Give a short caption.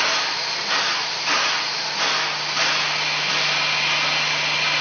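R class 4-6-4 steam locomotive standing in steam, hissing steadily over a steady low hum.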